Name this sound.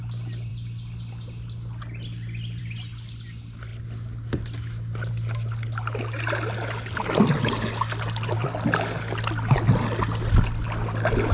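paddle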